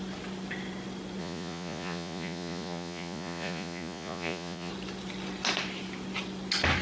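Drinking water from a plastic bottle: faint gulps and swallows over a steady low hum, then a couple of sharp plastic clicks near the end as the bottle cap is handled.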